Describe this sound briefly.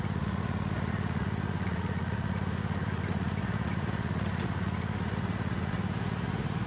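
Tractor engine running steadily as the tractor drives along.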